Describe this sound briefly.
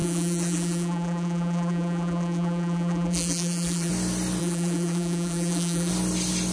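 Generator set engine running steadily at about 1800 rpm, an even, unchanging hum.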